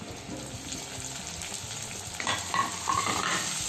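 Chopped tomatoes and shallots frying in hot oil in a metal kadai, with a steady sizzle. About two seconds in, a wooden spatula starts stirring, scraping and knocking against the pan in a quick run of strokes.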